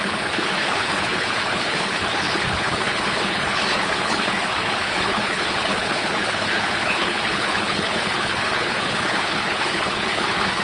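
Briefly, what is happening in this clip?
Spring water pouring steadily down a small rocky cascade from a cave mouth into a pool: a constant splashing rush.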